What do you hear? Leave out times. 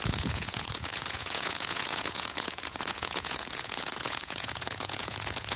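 Rain falling steadily: a dense, even crackle of raindrops.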